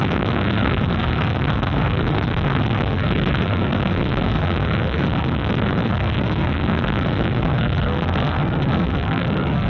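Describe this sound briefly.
Motorcycle riding at steady road speed: the engine's steady drone mixed with heavy wind rush on the microphone.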